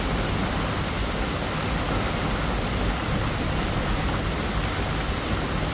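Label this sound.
rain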